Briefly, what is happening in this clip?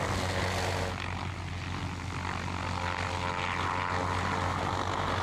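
MH-6M Little Bird helicopters' rotors and turboshaft engines running steadily.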